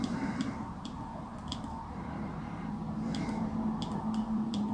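Nokia mobile phone's keys clicking softly under the thumb as its menus are scrolled. About ten irregular clicks, with a pause of a second or so in the middle.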